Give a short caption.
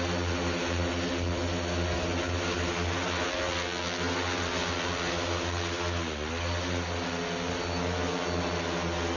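10-litre four-rotor agricultural sprayer drone hovering close by, its propellers giving a steady whirring hum with several pitched tones.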